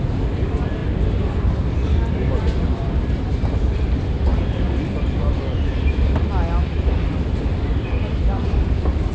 Alexanderplatz - Escalator
Escalator at Berlin Alexanderplatz. Aporee Workshop CTM.